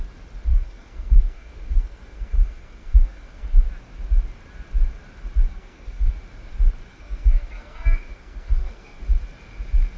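Dull, regular thuds of walking footsteps jolting a GoPro, about two a second, with a faint steady high whine behind them.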